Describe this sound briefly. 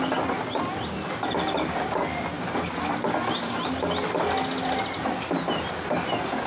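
Birds calling and chirping over steady rain.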